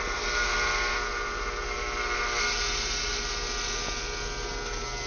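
Corded electric hair clippers running with a steady buzz while trimming a pug's fur.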